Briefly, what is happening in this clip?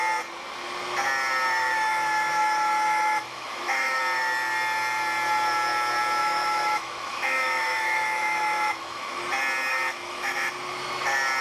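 Small 600-watt angle grinder with a thin 1 mm cut-off disc, its spinning edge scraping hardened lathe bed ways in short passes.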